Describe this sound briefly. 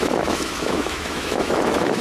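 Wind buffeting the microphone over shallow sea water lapping and rippling.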